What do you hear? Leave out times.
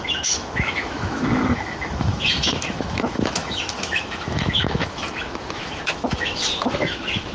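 Satyr tragopans pecking grain off a concrete floor: irregular sharp taps of their beaks.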